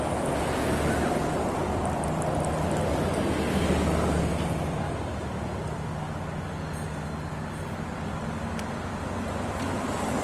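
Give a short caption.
Heavy diesel trucks passing on an expressway.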